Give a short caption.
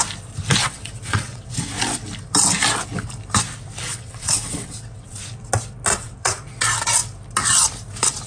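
Metal spoon tossing a wet chopped vegetable salad in a stainless steel bowl.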